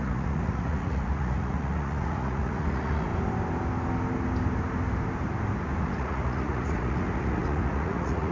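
Steady low drone of a distant engine, with a few faint short high chirps now and then.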